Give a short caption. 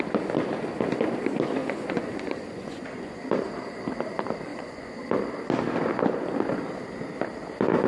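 New Year's Eve fireworks going off: an irregular run of sharp cracks and bangs.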